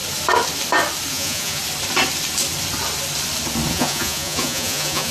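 A few light clinks of stainless-steel idli-steamer plates and pots being handled, two sharper knocks close together followed by fainter taps, over a steady low hiss.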